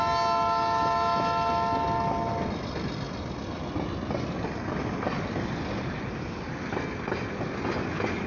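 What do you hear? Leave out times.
Diesel freight locomotives passing close.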